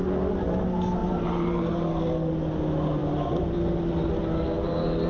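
Honda CBR1000RR SP's inline-four engine running steadily while riding, its pitch sagging slowly and then lifting slightly about three and a half seconds in, with wind rumble over the microphone.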